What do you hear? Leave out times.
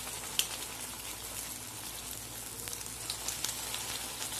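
Bread-wrapped potato balls deep-frying in very hot oil in a kadai: a steady sizzle with scattered crackling pops.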